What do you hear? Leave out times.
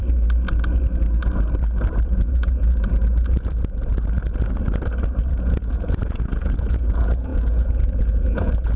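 Wind buffeting an action camera's microphone on a mountain bike riding a dirt singletrack: a heavy, steady rumble, with the bike rattling and knocking over bumps and roots throughout.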